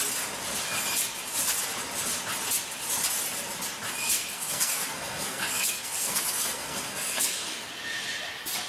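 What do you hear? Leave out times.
Mechanical rebar mesh welding machine running: a series of sharp crackling strikes as the weld heads fire on the wire crossings, over a continuous mechanical clatter.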